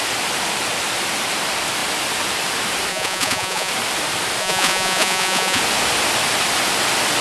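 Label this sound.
rain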